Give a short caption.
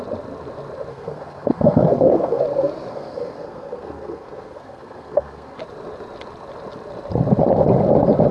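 Scuba diver's regulator underwater.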